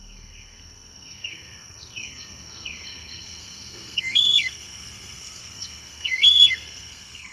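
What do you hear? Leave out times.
Wetland and woodland wildlife ambience.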